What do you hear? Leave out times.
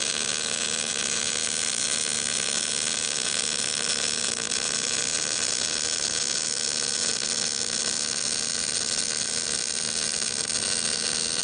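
MIG (wire-feed) welding arc running one continuous bead at the maximum inductance setting (9), at about 20 volts: a steady, bright hiss with a faint low hum underneath.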